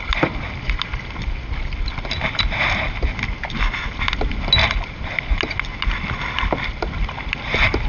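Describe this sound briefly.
Kayak paddling: repeated soft swishes of the paddle through the water, with scattered sharp knocks and clicks.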